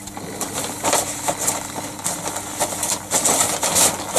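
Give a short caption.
Paper and plastic rustling and crinkling, with scattered light clicks and scratches, as a kitten clambers over a desk heaped with newspapers and papers.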